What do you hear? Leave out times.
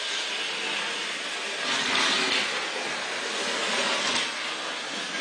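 Model train running around a track layout.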